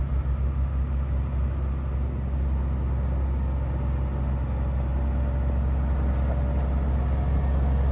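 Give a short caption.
Komatsu motor grader's diesel engine running steadily as the machine spreads gravel, a deep, loud drone.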